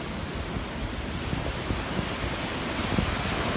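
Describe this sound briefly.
Surf from a rough sea breaking in foam and washing up a sandy beach, a steady rushing noise that swells and eases. Wind buffets the microphone in low rumbles.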